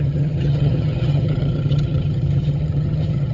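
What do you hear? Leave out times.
A four-wheel-drive vehicle's engine running steadily at low revs as it creeps down the riverbank, with a faint rattle.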